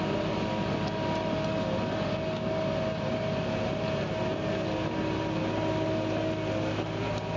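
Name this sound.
train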